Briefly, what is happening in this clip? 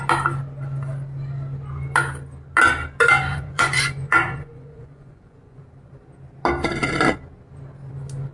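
Metal spoon clinking and scraping against a stainless steel bowl while scooping out a creamy filling: two quick runs of sharp, ringing clinks.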